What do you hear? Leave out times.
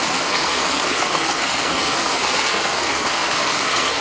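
Waterfall with several cascades falling into a pool, a steady, even rush of falling and splashing water with no change in level.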